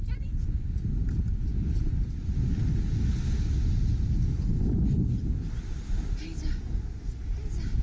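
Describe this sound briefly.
Wind buffeting the camera's microphone: a heavy, uneven low rumble that swells and dips, with ocean surf washing underneath.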